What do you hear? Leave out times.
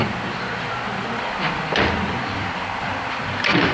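Hard plastic router carrying case being opened and handled, giving three sharp plastic clacks.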